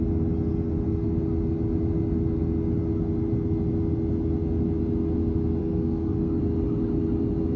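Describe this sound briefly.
Cabin noise of a Boeing 737-800 in its climb after takeoff: its CFM56-7B turbofan engines and the airflow make a steady drone with several low, steady hums.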